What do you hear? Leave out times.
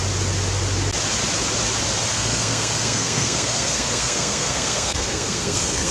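Whole shrimp frying in oil on a hot stone: a steady sizzling hiss.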